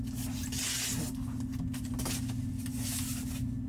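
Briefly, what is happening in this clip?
Cardboard box and packaging being handled and slid apart, with scraping and rustling in scattered bursts, over a steady low hum.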